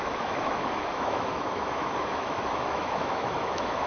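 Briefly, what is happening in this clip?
Shallow stream running over stones and gravel: a steady noise of rushing water, with a few faint sharp clicks.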